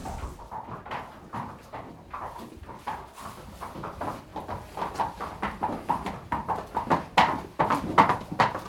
Stoppenberg, Essen, Deutschland - essen, bruch street, horse stable
Auf einem Reiterhof in einem Pferdestall. Der Klang der schnaubenden Heu essenden Tiere, Pferdeschritte auf dem Steinboden des Stalls.
Inside a horse stable on a horse barn.
Projekt - Stadtklang//: Hörorte - topographic field recordings and social ambiences
Essen, Germany, March 2014